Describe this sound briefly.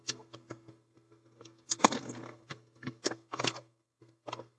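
Scattered small clicks, taps and knocks of a screwdriver and metal and plastic parts as the front panel of an NAD 3240PE amplifier is unscrewed and lifted off, over a faint steady hum.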